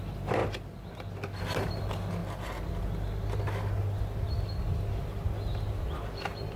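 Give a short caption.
Two sharp plastic knocks.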